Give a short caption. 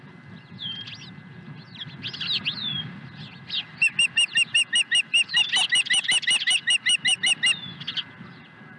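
Ospreys calling on the nest.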